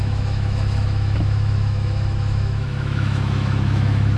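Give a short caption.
Jeep Wrangler JL driving slowly on a rough dirt road, with a steady low drone from the engine and drivetrain.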